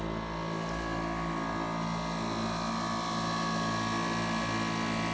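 Small motorboat's engine running steadily at a constant speed, a continuous hum under the wash of the sea.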